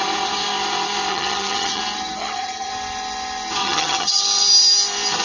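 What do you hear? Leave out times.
SEC-E9 computerized key cutting machine's spindle running with a steady whine as its small end-mill cutter mills a car key blank from its key code.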